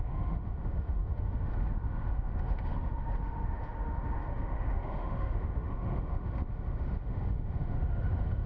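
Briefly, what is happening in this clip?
2012 Zero S electric motorcycle's motor whine, rising and falling in pitch several times as the bike speeds up and slows down, over a steady rush of wind and road noise.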